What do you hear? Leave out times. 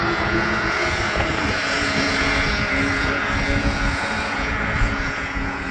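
Radio-controlled off-road buggy running round a dirt track.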